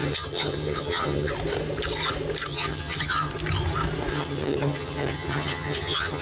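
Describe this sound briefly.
Thick, feathery freezer frost being crunched and scraped.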